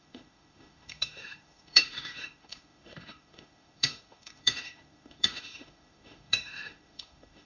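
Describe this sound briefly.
Close-miked chewing of a mouthful of fried rice, with soft crunches.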